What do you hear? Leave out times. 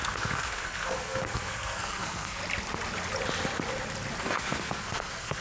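Small woodland creek flowing, an even rushing murmur of water with many scattered sharp ticks and drips through it.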